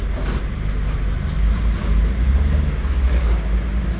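Box truck's engine running at low revs as it backs up slowly, a steady low rumble that grows a little louder about one and a half seconds in, with wind buffeting the microphone.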